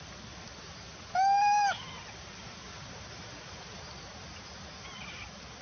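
Monkey giving a single short, high-pitched call about one and a half seconds in, lasting about half a second, over faint background hiss.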